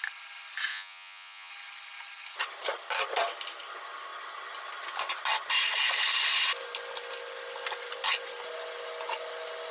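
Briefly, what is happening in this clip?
Plastic cling wrap crinkling and rustling in short bursts as hands wrap and handle it.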